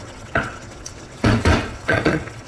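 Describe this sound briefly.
Chicken curry with whisked yogurt sizzling and frying in a stainless steel frying pan, a steady crackling hiss.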